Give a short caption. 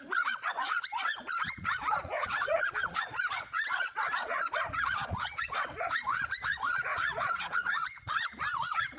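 A pack of dogs barking and yapping without pause at a cornered monitor lizard. Their short, high barks overlap into a dense chorus.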